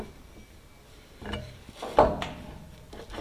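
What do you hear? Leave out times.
Rubbing, scraping and light knocking as an air-conditioning compressor and its rubber hoses are handled and worked into place on a truck engine.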